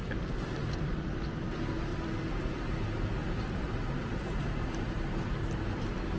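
Steady low rumble of distant city traffic, with a faint steady hum.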